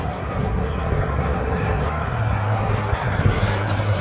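Steady outdoor background noise with a low hum underneath and no distinct event.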